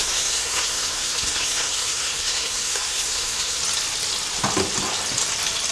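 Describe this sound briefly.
Hamburger patties frying in a skillet: a steady sizzling hiss.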